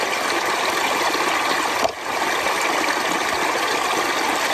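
Shallow stream water running and trickling over rocks, a steady babble that dips briefly about two seconds in.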